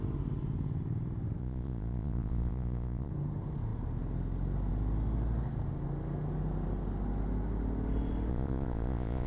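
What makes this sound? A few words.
motorcycle engine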